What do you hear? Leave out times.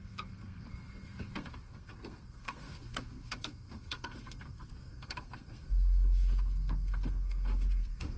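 Repeated clicks and knocks of metal and plastic parts being handled inside a car door with its trim panel off, with stretches of low rumble.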